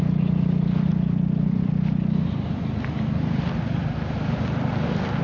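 Steady low engine drone that drops away about two seconds in, over a background of outdoor noise.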